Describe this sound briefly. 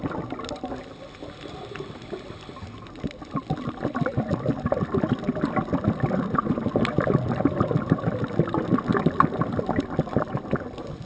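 Underwater bubbling and gurgling from a scuba diver's exhaled bubbles at the regulator. It comes in three long stretches.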